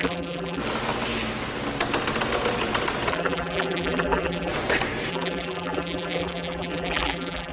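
Sliding chalkboard panels being pushed up and down in their frame, rattling with a rapid run of clicks about one and a half seconds in and a few single knocks later.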